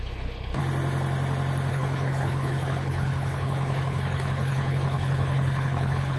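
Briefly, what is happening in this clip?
Narrowboat's diesel engine running steadily at cruising speed. Its note changes abruptly a few times.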